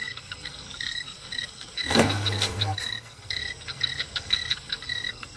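Crickets chirping steadily, short high chirps about two to three a second. About two seconds in, a brief low hum with a whoosh, the loudest moment.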